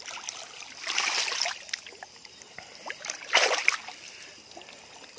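Water splashing and sloshing, twice: a longer swish about a second in and a sharper one past halfway. A faint steady trickle of running creek water lies underneath.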